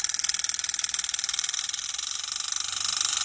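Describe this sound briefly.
A model belt-driven long-tail water pump on an RC two-wheel tractor running steadily, its motor giving a steady whine over the rush of water pouring from the outlet pipe.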